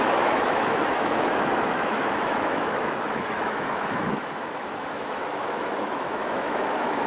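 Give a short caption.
Steady noise of road vehicles idling at a closed railway level crossing.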